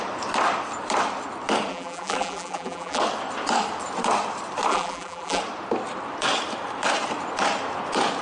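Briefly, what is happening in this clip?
Tamahagane-steel hunting knife chopping into a green bamboo pole.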